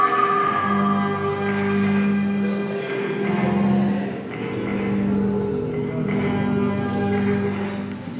Prag, Tschechische Republik, Sokolska - musique concréte
what was to hear in the yard of sokolska28 at this very evening
Nové Město, Praha-Praha, Czech Republic, 30 April